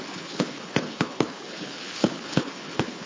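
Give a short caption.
Fireworks display: aerial shells going off in an irregular string of sharp bangs over a steady crackling hiss.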